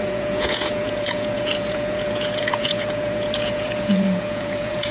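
Close-up chewing and mouth noises of a person eating noodle soup, with small scattered clicks and a brief crackly burst just under a second in. A short hummed "mm" about four seconds in, over a faint steady background hum.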